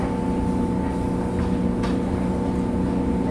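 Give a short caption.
A steady machine hum runs at an even level throughout. Over it come a few faint soft clicks as marinated chicken wings are lifted from a glass bowl and laid on a wire rack.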